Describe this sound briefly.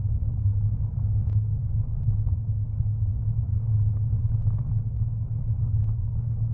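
Bicycle rolling along a canal-tunnel towpath: a steady low rumble from the tyres on the path, with scattered small knocks and rattles as it goes over bumps.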